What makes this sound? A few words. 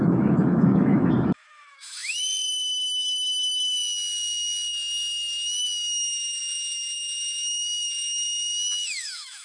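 router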